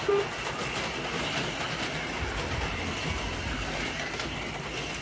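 HO-scale slot cars running around a plastic track, their small electric motors buzzing and the cars rattling in the slots. A short beep sounds about half a second in.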